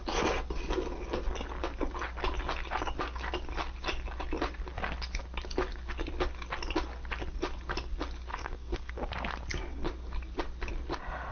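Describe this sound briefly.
Close-miked chewing and crunching of spicy bone-in chicken feet: wet mouth sounds with many small, irregular clicks and crackles as the meat and skin are bitten and gnawed off the bones.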